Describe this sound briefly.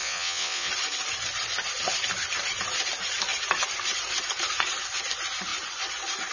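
Wire balloon whisk beating two eggs by hand in a stainless steel bowl until frothy: fast, steady scraping strokes of the wires against the metal.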